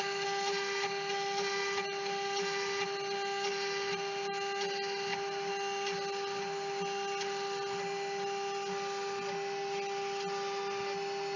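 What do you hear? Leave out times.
CNC router spindle running with a steady high whine while a small end mill carves a stamp design into a blue plastic block. The cutting noise rises and falls along the toolpath.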